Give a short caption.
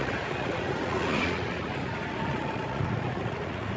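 Motorcycle riding through town traffic: steady engine and road noise.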